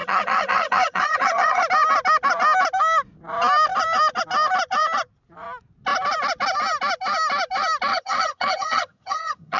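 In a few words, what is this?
goose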